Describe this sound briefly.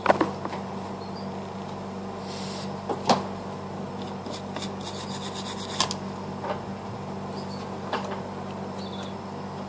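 Small clicks and taps of smartphone parts and tools being handled on a workbench, with a few sharper knocks.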